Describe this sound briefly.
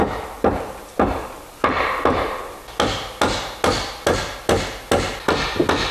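Hammer driving nails into wooden boards of a log cabin.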